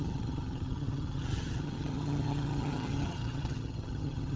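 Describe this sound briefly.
A Royal Enfield Himalayan's single-cylinder engine running steadily at low road speed while the motorcycle is ridden.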